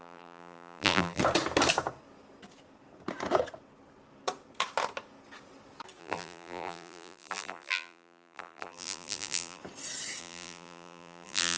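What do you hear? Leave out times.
Henckels chef's knife slicing red chili peppers on a wooden cutting board.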